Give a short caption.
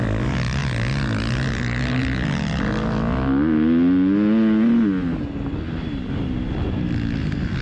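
Motocross bike's engine revving hard and easing off as it is ridden around a dirt track, its pitch climbing steeply and dropping back several times as the throttle is opened and shut.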